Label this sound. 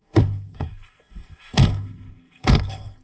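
impacts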